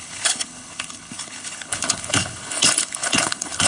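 Rock hammer striking a rock outcrop to chip off rock samples: four sharp blows about two a second in the second half, after faint handling clicks.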